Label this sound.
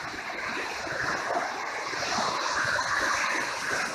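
river rapids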